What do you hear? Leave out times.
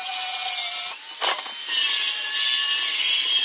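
Handheld grinder with a disc running against the rusty steel of an old car's rear bumper bar, stripping rust: a steady whine over a scraping hiss, the pitch sagging as it is pressed into the metal.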